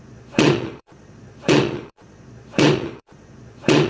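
Axle shaft slammed down hard onto a stack of tires, the crude way of knocking a bearing loose: four sharp impacts about a second apart, each ringing briefly.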